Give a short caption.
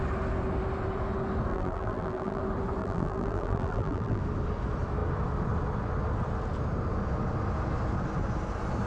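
Riding along with a group of electric bikes: steady wind rumble on the camera's microphone and tyre hum, under the thin whine of electric motors that slowly rises and falls in pitch.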